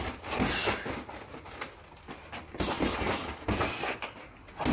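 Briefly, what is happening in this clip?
Boxing gloves striking a hanging heavy punching bag in quick flurries of sharp hits.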